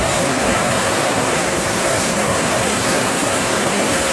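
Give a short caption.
Heavy Atlantic breakers crashing against a concrete jetty wall and rock breakwater, with foaming whitewater churning. The surf makes a loud, steady rush with no quiet between waves.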